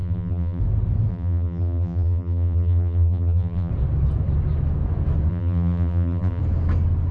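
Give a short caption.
FPV racing quadcopter's motors whining, the pitch dipping and rising as the throttle changes.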